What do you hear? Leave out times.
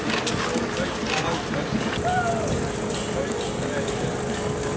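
Footsteps of many runners on pavement, mixed with spectators' voices and cheering, over a steady low tone.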